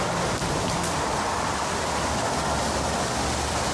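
Steady breeze noise outdoors, an even hiss with a low rumble beneath it, with a couple of faint ticks.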